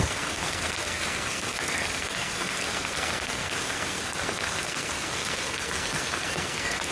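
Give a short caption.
Steady rain falling on forest foliage, with a few heavier drops striking sharply now and then.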